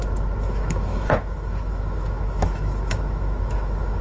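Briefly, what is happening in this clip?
Small handling noises at a desk: soft rustles and scattered light clicks as things are picked up and moved.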